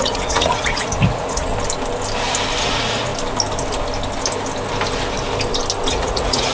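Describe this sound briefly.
Tap water running and splashing into a steel bowl as hands rinse a beheaded saury, with drips and small clatters.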